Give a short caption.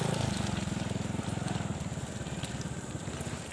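A small motorcycle engine running steadily while riding a muddy dirt track, its level swelling and easing with the throttle.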